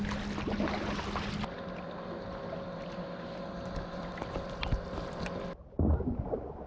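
Stand-up paddle board paddling: the paddle blade dipping and pulling through calm water, with steady faint tones under it. Near the end, heavy low gusts of wind hit the microphone.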